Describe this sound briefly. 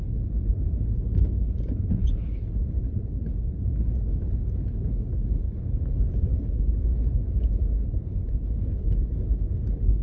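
Steady low rumble of a car's engine and tyres on the road, heard from inside the cabin while driving slowly.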